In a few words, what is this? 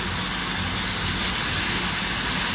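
frying food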